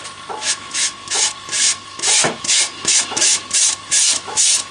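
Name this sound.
brush on wood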